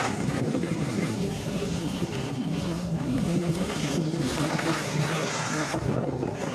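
Haiboxing 2995 electric RC truck driving: a steady motor-and-drivetrain hum with noise from the tyres and surroundings over it, swelling briefly now and then.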